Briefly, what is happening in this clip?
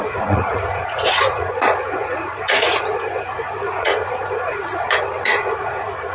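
Steel spatula knocking and scraping against a stainless-steel kadai as jackfruit curry in watery gravy is stirred, about ten sharp knocks over a steady bubbling simmer.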